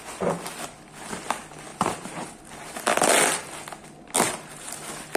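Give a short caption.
Plastic bubble-wrap bag crinkling and rustling as it is handled and pulled open.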